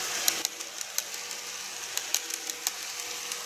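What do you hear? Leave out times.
KATO N-gauge 787 series model train running on its track: a steady whirring hiss from the small electric motor with many light clicks of the wheels over the rail joints. It grows louder as the train comes closer.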